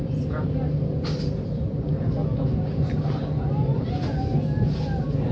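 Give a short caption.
Cabin sound of a Thameslink Class 700 electric multiple unit in motion.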